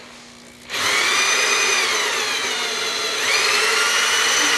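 An electric drill with a hole-cutting bit boring a pipe hole into the wooden wind chest of a qeej, a Hmong bamboo mouth organ. It starts about a second in, and the motor's whine dips and then climbs again in pitch as it cuts.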